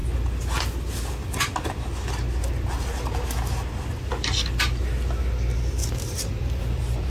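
Soft rustles and small clicks of a disposable dust mask being put on, then a small plastic jar of glass powder being handled and opened, over a steady low hum.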